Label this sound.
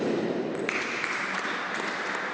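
applause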